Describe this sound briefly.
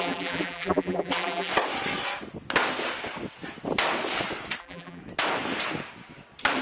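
Range gunfire.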